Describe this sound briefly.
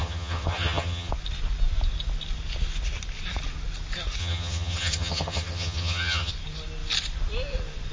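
Intermittent faint talk over a steady low rumble, with a few sharp clicks and knocks.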